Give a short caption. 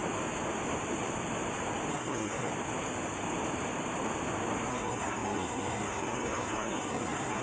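Steady rain falling, with water streaming and dripping off the roof edge overhead.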